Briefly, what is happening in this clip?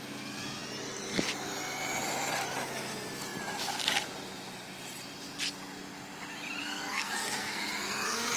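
Electric RC trucks' motors whining, the pitch rising and falling again and again as the throttle is worked, with a few sharp clicks or knocks in between.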